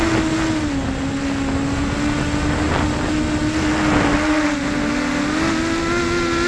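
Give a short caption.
Quadcopter's brushless motors and 6-inch three-blade props running in flight, a steady whine over wind noise.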